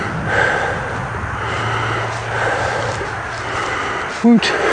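A man breathing hard, winded after a run of hard throws, with one short voiced grunt about four and a half seconds in. The sound cuts out briefly near the end.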